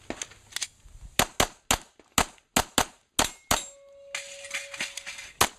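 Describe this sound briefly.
Handgun fired in rapid succession in a USPSA action-pistol stage.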